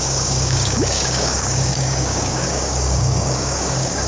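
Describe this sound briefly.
Steady river ambience: shallow water running, with a continuous high-pitched cicada chorus from the trees.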